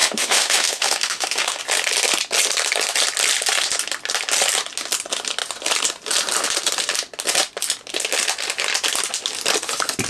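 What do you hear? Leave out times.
Foil blind bag crinkling and crackling as it is handled and torn open by hand.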